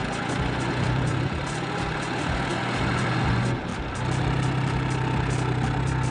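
Diesel engine of a New Holland farm tractor running hard under load as the tractor tries to climb out of deep mud. The engine tone holds steady, dips briefly about three and a half seconds in, and eases off near the end.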